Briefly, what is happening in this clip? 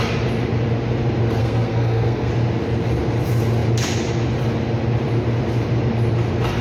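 Steady hum of a cold room's ceiling refrigeration unit.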